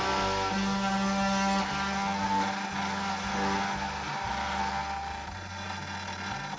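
CNC router spindle running as a 1/8-inch O-flute end mill cuts a contour in 6061 aluminium plate: a steady whine made of several tones over cutting noise, getting quieter near the end.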